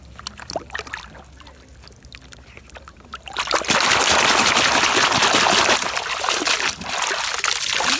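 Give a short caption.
Water splashing and sloshing as a plastic toy motorcycle is swished by hand through muddy water.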